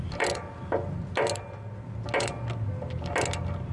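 Ratchet wrench clicking in about six separate sharp strokes, half a second to a second apart, each with a brief metallic ring, as a 24 mm socket snugs down the plastic bolt head of a new hydrostatic transmission oil filter just enough to seat its gasket.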